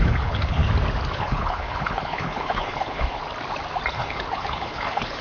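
Mountain spring water trickling among loose stones: a steady light rush with small scattered ticks. A brief gust of wind on the microphone at the very start.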